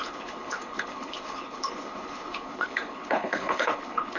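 Wooden chopsticks stirring liquid dressing in a small drinking glass: light, scattered ticks at first, then a quick run of sharp clicks against the glass from about three seconds in.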